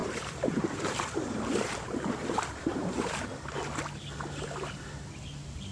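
Floodwater splashing and sloshing in a steady rhythm, about one stroke every three-quarters of a second, as someone moves through it. The strokes grow fainter in the second half, where a faint steady low hum comes in.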